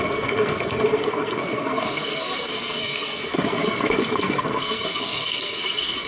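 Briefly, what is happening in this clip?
Scuba regulator breathing heard through an underwater camera housing.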